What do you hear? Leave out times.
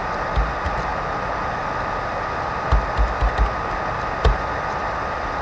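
Scattered keystrokes on a computer keyboard: dull low taps, single or in small runs of two or three, over a steady hiss with a thin steady tone.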